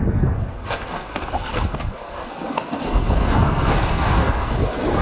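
Sea waves splashing and washing over shore rocks and against the side of an inflatable belly boat, with wind rumbling on the microphone.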